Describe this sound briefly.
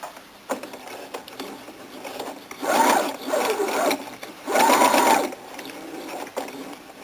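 Electric domestic sewing machine stitching a patchwork seam slowly, in about five short runs with pauses between them as the pedal is pressed and released. The motor's whine rises and falls in pitch as it speeds up and slows down.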